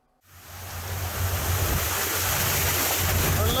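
Wind buffeting the microphone aboard a cabin cruiser under way, over the low, steady hum of its engines; it fades in after about half a second of silence.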